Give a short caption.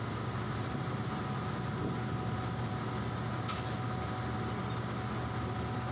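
Floating crane's engine and machinery running steadily: a constant loud low drone with a couple of thin, steady whining tones above it.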